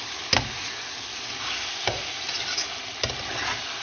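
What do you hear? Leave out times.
Okra, tomato and onion sizzling in a frying pan while a metal spoon stirs them, scraping and clicking against the pan.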